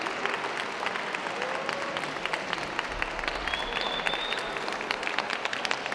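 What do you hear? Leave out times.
Audience applauding.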